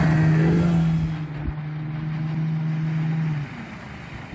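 1984 Johnson 25 HP two-cylinder two-stroke outboard running at a steady pitch, fading somewhat after the first second, then cutting off suddenly about three and a half seconds in.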